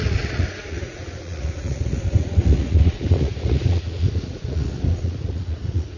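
Wind buffeting the microphone in uneven gusts, with the faint whine of a DJI Mavic 3 quadcopter's propellers overhead, its pitch dipping slightly in the first second or two.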